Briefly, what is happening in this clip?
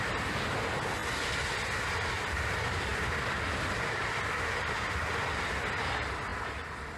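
Electric passenger train running fast past the platform on the near track.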